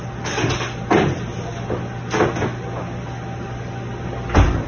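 A refrigerator door being opened and shut as a sheet pan is put inside: four separate knocks and bumps, the loudest about a second in and near the end.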